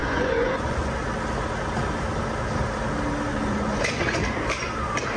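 Truck engine idling steadily, with several sharp metallic clacks from about four seconds in as the rear door locking bars of the box body are unlatched.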